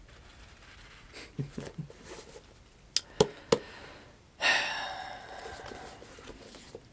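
A man's long breathy sigh, starting suddenly and fading over about two seconds, after a few soft taps and three sharp clicks.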